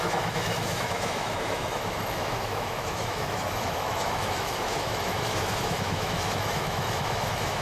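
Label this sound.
freight train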